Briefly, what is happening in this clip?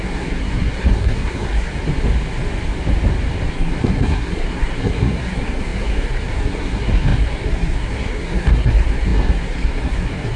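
Running noise inside an 81-765.2 metro car: the wheels rumble on the rails with irregular knocks over rail joints.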